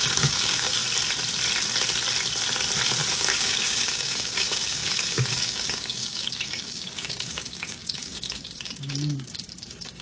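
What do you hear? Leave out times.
Lumpia (Filipino spring rolls) frying in shallow oil in a stainless steel pan, a steady sizzle, with metal tongs turning the rolls and lifting them out.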